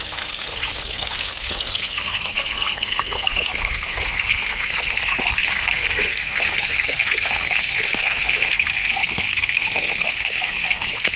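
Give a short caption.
Tiny garden waterfall trickling into a small pond.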